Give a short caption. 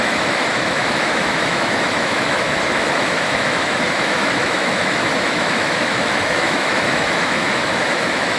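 River water rushing steadily over rocks in shallow rapids, a constant hiss with no change in level.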